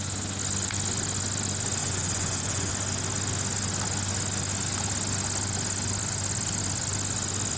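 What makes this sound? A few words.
insects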